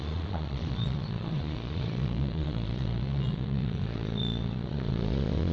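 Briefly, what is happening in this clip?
City street traffic with engines running in the background.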